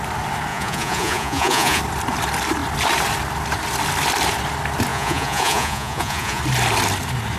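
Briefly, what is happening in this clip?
Muddy ditch water bailed with a plastic bucket.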